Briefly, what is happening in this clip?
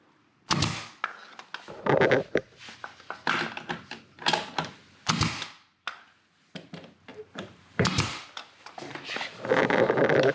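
Brad nailer firing nails into baseboard trim.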